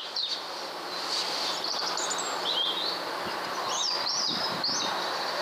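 Small songbirds chirping and singing in woodland: short high chirps and quick rising and falling whistles scattered throughout, over a steady faint outdoor hiss.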